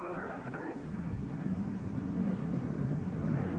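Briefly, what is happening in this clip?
Monster truck engines running hard through a side-by-side race, a loud steady drone that swells and eases, with bursts of a voice over it.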